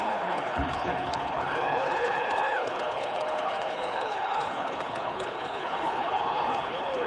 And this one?
Speech > Conversation / Crowd
Rock Concert Crowd 1
Crowd cheering at classic rock concert.
audience, shout, crowd, concert, cheers, cheer